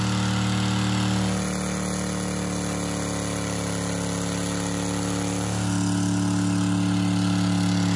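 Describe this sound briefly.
Dodge Dakota's V8 held at high revs during a burnout, rear tyres spinning in place.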